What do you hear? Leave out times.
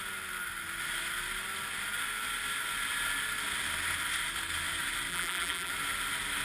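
Snowmobile engine running while riding a trail, its pitch rising and falling again and again as the throttle is worked, over a steady rush of noise.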